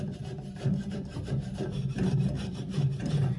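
An abrasive pad scrubbed quickly back and forth along a copper pipe, cleaning up a freshly soldered joint, in a steady run of repeated rasping strokes.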